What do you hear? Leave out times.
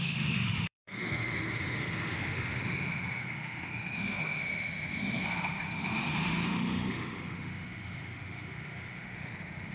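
Small engines of mud-bogging lawn tractors and ATVs running together, the pitch rising and falling as the throttle changes while a mower churns through muddy water.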